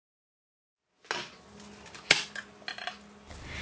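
A glass jar of home-preserved tomato sauce handled over a ceramic plate after a second of silence: faint light clicks and one sharp glassy clink about halfway through.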